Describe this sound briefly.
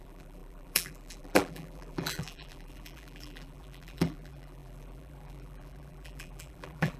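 Small flush wire cutters snipping the wires of a panel indicator lamp, with metal parts of the panel clicking as they are handled.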